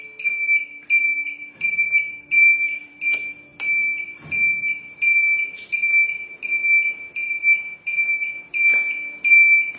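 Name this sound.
turn-signal beeper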